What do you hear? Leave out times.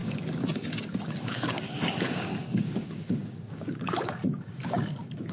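A hooked crappie splashing at the surface beside a kayak as it is brought in by hand, with irregular knocks and rustles of handling against the boat and wind on the microphone.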